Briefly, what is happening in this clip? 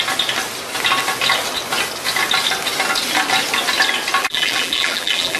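Ghee heating in an aluminium pot on a gas burner, sizzling and crackling steadily as it comes up to frying heat for a tadka.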